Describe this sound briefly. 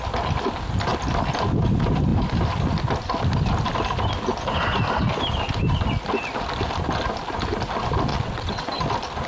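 Hoofbeats of a horse pulling a two-wheeled cart along a sandy dirt track, heard from the cart.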